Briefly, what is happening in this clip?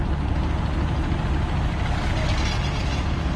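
A 1961 Massey Ferguson 65 tractor's 3.3-litre four-cylinder diesel engine running steadily, pulling a two-furrow reversible plough.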